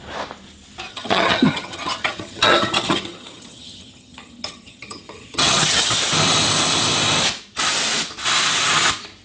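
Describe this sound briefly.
Welding an O2 sensor bung onto a steel exhaust pipe.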